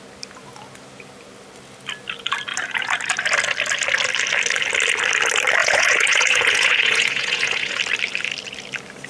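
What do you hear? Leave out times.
Megmilk Acadi milk poured from its paper carton into a glass.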